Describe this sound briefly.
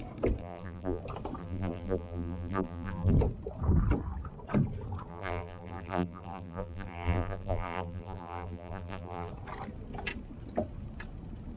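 Irregular clicks, knocks and a few heavier low thumps on a small fishing boat, over a steady low rumble.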